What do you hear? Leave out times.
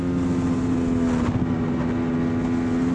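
Engine of a vehicle lapping a race track at speed.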